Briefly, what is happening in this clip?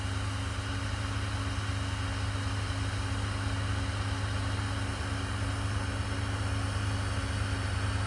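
Deutz-Fahr Agrotron X720 tractor's diesel engine running steadily as the tractor pulls a tillage implement across a field. It grows steadily louder as the tractor approaches.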